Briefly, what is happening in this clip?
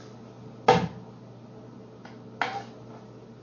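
A katana being handled and sheathed.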